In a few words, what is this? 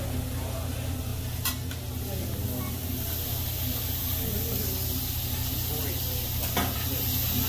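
griddle sizzle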